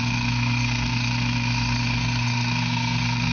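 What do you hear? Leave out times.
Vacuum pump running steadily as it evacuates a chamber: a constant hum with a few steady whining tones over it. The operators suspect the chamber is not pulling down fully because of a leak somewhere.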